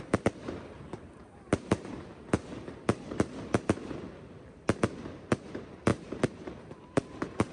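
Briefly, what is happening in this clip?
Fireworks going off overhead.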